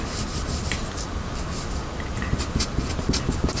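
Steady background hiss with a few faint, scattered ticks during a pause in speech.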